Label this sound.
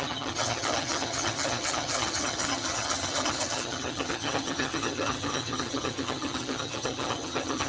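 meat grinder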